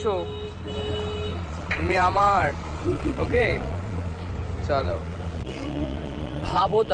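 Steady low rumble of street traffic, with voices speaking in short bursts over it.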